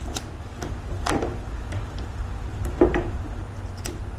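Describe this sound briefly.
Duct tape being twisted by hand into a rope: faint, scattered crinkles and ticks over a low room hum.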